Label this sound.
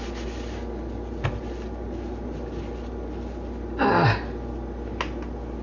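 room tone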